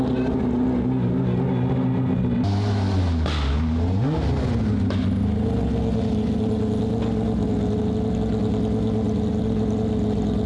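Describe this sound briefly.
Porsche 911 (997) GT3 rally car's flat-six engine running at a loud, lumpy idle.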